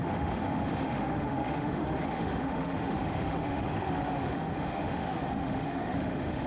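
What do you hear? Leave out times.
Kawasaki C151 MRT train running, heard from inside the passenger car: a steady rumble of wheels on track with low, steady hum tones underneath.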